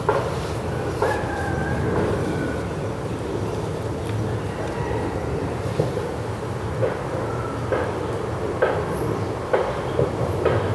撒固兒步道, Hualien City - In the woods
In the woods, Chicken sounds, Construction of the sound, Aircraft sound, The frogs chirp
Zoom H2n MS+XY +Sptial Audio